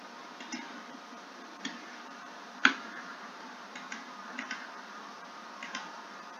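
Computer mouse clicking faintly, about eight scattered clicks, one about two and a half seconds in much louder than the rest, over quiet room hiss.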